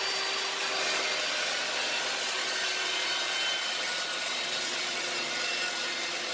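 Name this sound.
chop saw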